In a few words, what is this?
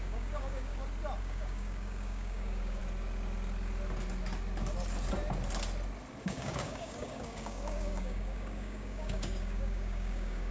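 crane engine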